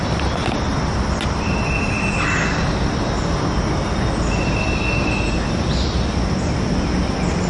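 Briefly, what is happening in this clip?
Woodland ambience: a steady high-pitched insect drone.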